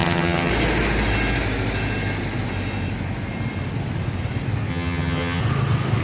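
Street traffic: a motor vehicle's engine running close by with a steady low hum, over a broad wash of road noise.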